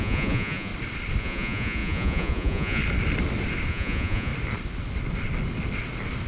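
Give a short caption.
Wind buffeting an action camera's microphone and water rushing past a kiteboard riding at speed.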